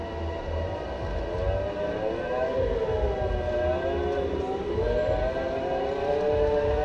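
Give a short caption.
Electric go-kart motors whining.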